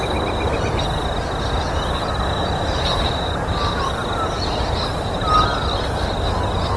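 Rural outdoor ambience: a steady, high-pitched insect trill, with a bird calling briefly about five and a half seconds in.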